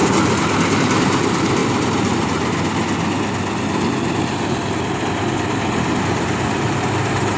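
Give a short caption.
Tractor-mounted combine harvester cutting a field of ripe grain.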